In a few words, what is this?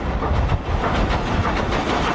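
steam train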